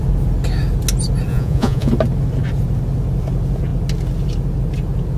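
Steady low rumble of a car heard from inside the cabin, with a few light clicks scattered through it.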